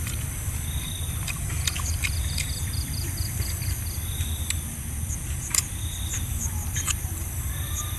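Crickets and other night insects chirping steadily in repeating trains over a low steady rumble, broken by a few sharp clicks, the loudest about five and a half seconds in.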